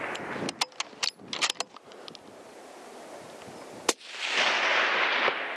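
A suppressed Sako Finnlight bolt-action rifle in .260 Remington fires once about three and a half seconds in: a sharp crack followed by about a second of rolling echo. Before it, a few sharp clicks as the bolt is worked to chamber another round for a follow-up shot.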